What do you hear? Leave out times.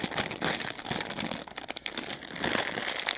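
Thin plastic LEGO parts bag crinkling as it is handled and shaken out, with small clicks of plastic pieces.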